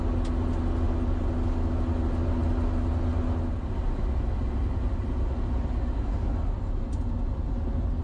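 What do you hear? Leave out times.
Inside the cabin of a VW Beetle, its air-cooled 2054cc stroker flat-four on dual Weber IDF 44 carburettors pulls with a slowly rising pitch, holds a steady cruise.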